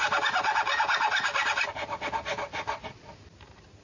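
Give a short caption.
Handheld rotary tool running at high speed with a steady whine, cutting porthole openings into a wooden boat hull.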